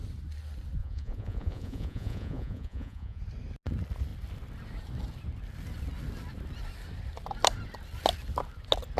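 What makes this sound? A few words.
birds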